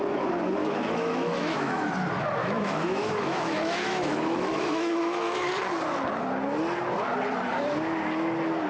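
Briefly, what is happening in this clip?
Drift car engine revving up and down over and over.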